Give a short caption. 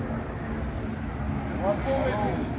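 Steady low rumble of road traffic.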